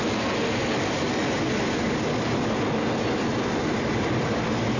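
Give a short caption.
Empty intermodal freight cars of a Union Pacific train rolling past close by: a steady, loud rolling and rattling of steel wheels on rail.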